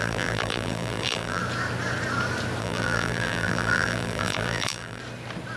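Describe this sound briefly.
Scattered sharp clicks and knocks of gear being handled at a dock box, a telescoping aluminium pole among it, over a steady low hum. Birds call in the background through much of it.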